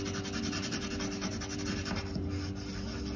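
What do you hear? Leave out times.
Pencil scratching on paper in rapid shading strokes.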